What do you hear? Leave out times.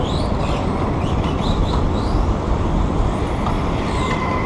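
Steady outdoor background rumble, like distant traffic, with short high chirps and squeaks that slide up or down scattered through it.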